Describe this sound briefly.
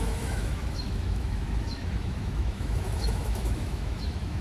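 Outdoor urban ambience: a steady low rumble of distant traffic.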